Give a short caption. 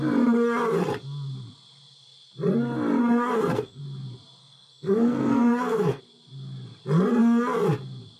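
Male African lion giving a territorial roaring bout: about six long, deep roars.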